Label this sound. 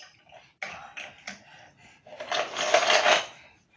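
toy blocks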